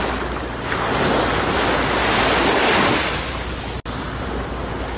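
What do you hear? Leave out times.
Ocean surf.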